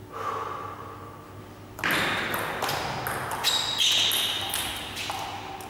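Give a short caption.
Table tennis ball being hit back and forth with paddles and bouncing on a STIGA table, a series of sharp clicks that echo in a large hall.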